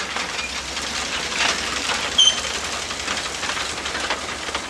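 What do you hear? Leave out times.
Steam whistle of a replica Type A vertical-boiler Climax geared logging locomotive, blowing four blasts (long, long, short, long), the standard grade-crossing signal.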